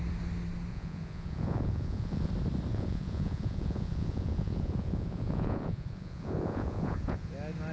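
Pontoon boat under way: a steady outboard motor hum with wind buffeting the microphone and water rushing past the hull.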